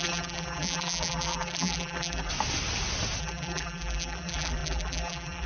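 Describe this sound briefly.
Leaves and twigs rustling and crackling as a macaque climbs through a tree branch, with a few sharp snaps.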